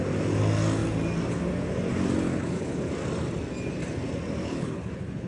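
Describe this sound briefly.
Road traffic at a red light: vehicle engines running steadily.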